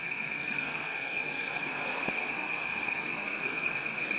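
Road traffic noise that slowly grows louder, as of a vehicle approaching on the highway, over a steady high-pitched drone of insects.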